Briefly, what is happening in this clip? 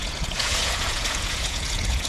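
Water trickling and splashing.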